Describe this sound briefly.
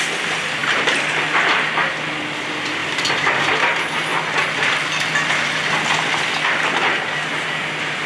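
Demolition excavators tearing down a brick building: a diesel engine running steadily under a continuous crunch and clatter of breaking masonry and wood.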